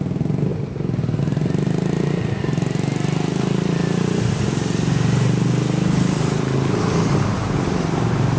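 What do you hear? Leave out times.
Road traffic.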